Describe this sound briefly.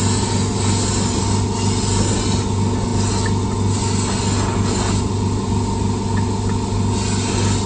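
Airbrush spraying a thin pearl dust coat in several bursts of air hiss.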